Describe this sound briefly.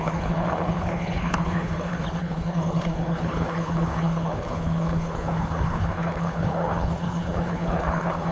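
Aerocopter AK1-3 light piston helicopters in flight: a steady engine drone over a churning low rotor rumble.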